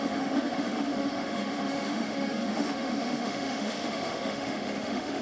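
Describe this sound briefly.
Diesel locomotive engine running steadily as the locomotive moves slowly past with its passenger coaches.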